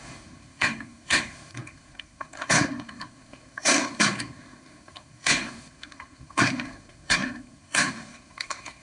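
Hand-held paper crimper worked again and again on a CD: about nine sharp plastic clacks at irregular intervals, some ringing briefly.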